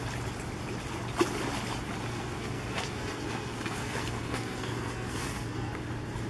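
A low steady engine drone from a boat out on the river, over an even wash of wind and small waves lapping at the rocky shore, with a sharp click about one and a half seconds in.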